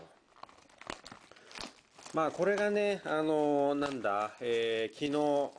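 Plastic shrink wrap crinkling and tearing as it is pulled off a trading-card box, heard as short crackles clearest between about a half and two and a half seconds in. A voice makes several drawn-out wordless sounds over it, each under a second, and these are the loudest thing.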